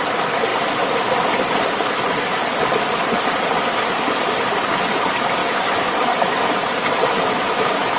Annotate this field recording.
The sound of the river, Zoom H2n MS+XY +Spatial audio